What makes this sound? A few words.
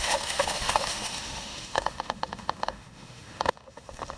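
rattling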